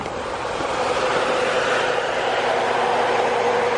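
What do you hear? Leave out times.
Highway wind and road noise from a moving vehicle, with a straight-piped Ford F-250 6.0 Powerstroke V8 diesel pickup driving alongside.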